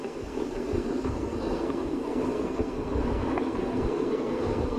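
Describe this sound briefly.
Electric mountain bike rolling along a rough trail: a steady rumble of tyres, drivetrain and wind, with a few knocks and rattles from bumps and a sharp click late on.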